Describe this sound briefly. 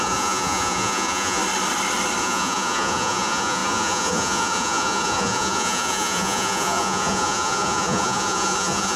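BR Standard Class 4 2-6-4 tank engine 80104 standing with a steady hiss of steam.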